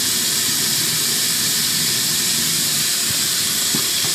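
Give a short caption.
A few faint clicks of a pump soap dispenser and hands being rubbed.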